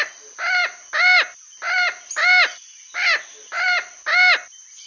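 Parrot calling: eight short squawks in a steady series, about two a second, each rising and then falling in pitch.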